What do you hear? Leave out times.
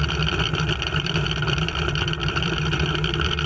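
Steady mechanical drone of a zipline trolley being hauled back along its steel cable, the pulley wheels and haul line running at an even pace.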